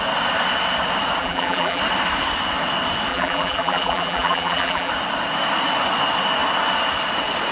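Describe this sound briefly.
Boeing 777-200 twin turbofan jet engines at takeoff thrust during the takeoff roll and liftoff.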